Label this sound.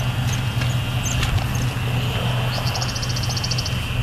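animal calls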